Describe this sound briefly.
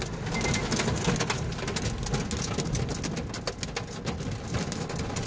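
Heavy rain and hail pelting a car's roof and windows, heard from inside the car as a dense, continuous patter of sharp hits.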